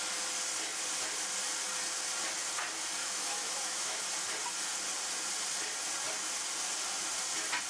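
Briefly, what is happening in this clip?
USATC S160 steam locomotive standing at a platform with steam hissing steadily.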